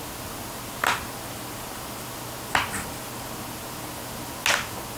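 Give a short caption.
Sharp snaps and clicks, about ten at uneven intervals, as a plastic spudger pries the glass panel of an ASUS Transformer Prime tablet away from its frame: the adhesive holding the glass separating.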